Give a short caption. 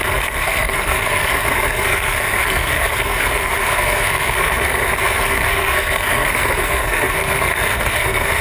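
Motorcycle running at a steady highway cruising speed, the engine drone mixed with heavy, constant wind rush over the camera's microphone.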